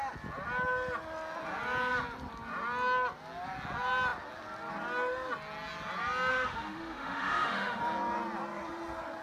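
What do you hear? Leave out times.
A large herd of Simmental/Black Angus cross beef cattle bawling and mooing on the move, many calls overlapping one another with no break, over a steady low rumble.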